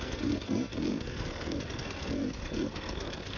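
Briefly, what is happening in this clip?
A 300 cc two-stroke enduro motorcycle being ridden, its engine running continuously with repeated surges of throttle.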